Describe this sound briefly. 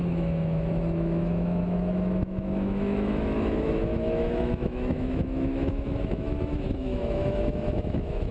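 Honda S2000's four-cylinder engine heard from inside the cabin while the car is driven hard on track. Its pitch climbs, holds steady and dips with the throttle.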